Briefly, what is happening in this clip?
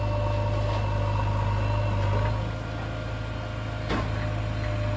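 JCB 3DX backhoe loader's diesel engine running steadily as the machine manoeuvres.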